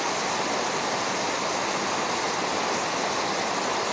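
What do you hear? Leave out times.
Fast mountain stream rushing over rocks: a steady, unchanging rush of water.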